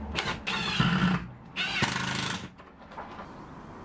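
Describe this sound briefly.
Cordless drill-driver driving screws through pocket holes into a cabinet panel.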